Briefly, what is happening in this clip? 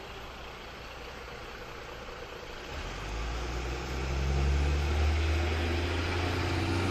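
Car horn of the burning car sounding in one steady, unbroken tone.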